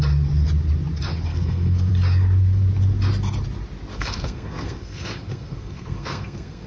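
Pencil scratching on paper in short, repeated strokes, faint. A low hum runs under it and stops about four seconds in.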